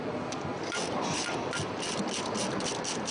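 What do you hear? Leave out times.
Ratchet wrench clicking as it is worked on a cylinder-head bolt.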